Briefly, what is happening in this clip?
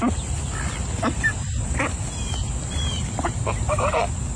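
Domestic ducks and geese calling: short quacks and honks scattered irregularly.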